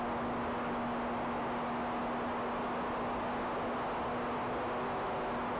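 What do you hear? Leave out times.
RC plane's motor and propeller heard through the onboard camera's microphone, a loud steady drone with heavy wind rush.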